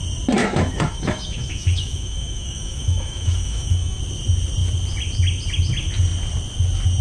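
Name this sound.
water pouring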